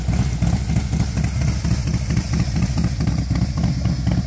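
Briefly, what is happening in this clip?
Harley-Davidson Heritage V-twin, built from a 103 to a 110 with 585 cams and a Vance & Hines Pro 2-into-1 exhaust with race baffle, being started.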